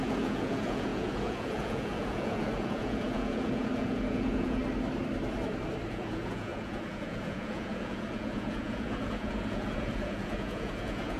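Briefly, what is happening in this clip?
O gauge model trains running on three-rail track: a steady rolling rumble of wheels on the rails and hum of their motors, swelling several times as trains pass close by.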